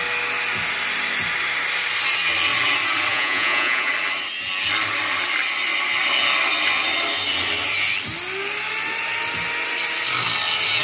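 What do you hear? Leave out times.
Angle grinder with a cheap thin cutting disc cutting stainless-steel exhaust pipe.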